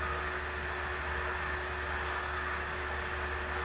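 Steady background hiss with a faint low hum: the recording's noise floor, with no other sound.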